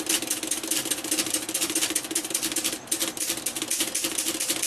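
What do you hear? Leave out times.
Underwood manual typewriter's platen turned by hand at its knob, the mechanism clicking.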